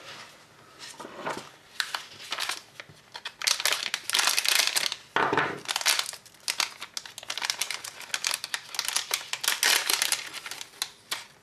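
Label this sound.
plastic bag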